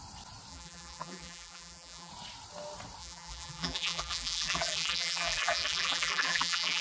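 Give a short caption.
Batter-coated bread pakora deep-frying in hot oil in a pan.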